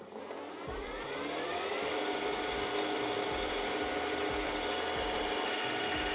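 Milling machine spindle starting up: a motor whine that rises in pitch for about two seconds, then runs steady at speed.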